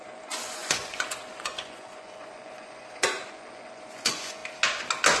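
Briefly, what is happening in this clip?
A metal skimmer clinking and scraping against a stainless steel stockpot and a metal tray as boiled eggplants are lifted out one by one. The clinks come in irregular clusters over a faint steady hum.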